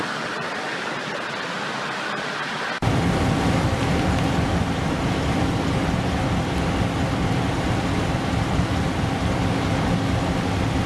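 Wind and surf rushing. About three seconds in it cuts suddenly to a louder, steady rush of churning water and wind with a low steady hum under it.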